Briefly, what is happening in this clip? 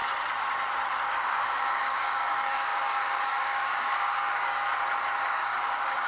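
HO-scale model diesel locomotives running at the head of a coal train, with engine sound and rattling wheels on the track. It grows steadily louder as the locomotives approach.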